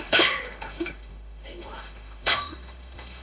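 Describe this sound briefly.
Metal clinks and knocks from a rice cooker's inner pot and parts being handled and set down, scattered irregularly.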